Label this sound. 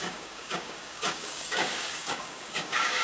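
steam locomotive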